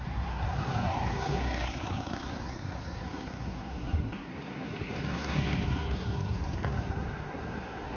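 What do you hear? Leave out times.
Street traffic: a series of motor vehicles pass one after another, each swelling and fading.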